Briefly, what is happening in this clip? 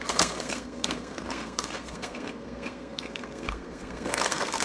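Crinkling of a plastic Cheetos snack bag being handled.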